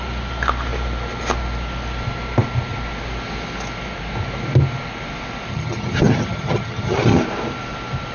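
Camera gear handled on a wooden table: a lens cap and lens being set down and picked up, making a series of short clicks and knocks, the loudest about four and a half seconds in and again about six seconds in, with a brief rustle near the end.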